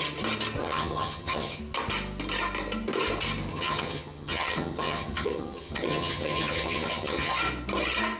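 Long metal spoon stirring and scraping a thick onion-and-spice masala around an aluminium pot, with repeated irregular scrapes and clinks against the pot's sides and bottom.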